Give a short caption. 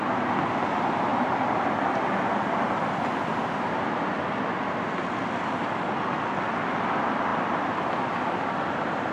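Steady drone of distant diesel engines and heavy machinery, an even mechanical noise with no distinct knocks or bangs.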